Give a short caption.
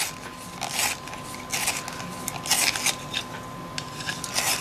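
Coloured pencil being turned in a pencil sharpener.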